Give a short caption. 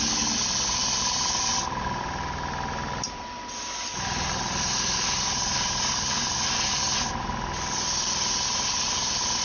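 Airbrush spraying primer in long hissing passes.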